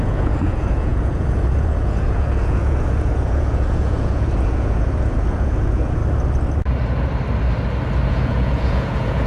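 Steady road and traffic noise with a deep rumble, heard from a vehicle riding close behind a heavy lowbed truck. The sound changes abruptly about six and a half seconds in.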